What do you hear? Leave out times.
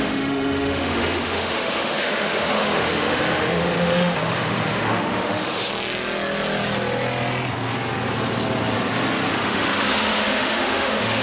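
Several pickup trucks racing around an oval, their engines running hard at race speed, the pitch rising and falling as the trucks pass and go round the turns.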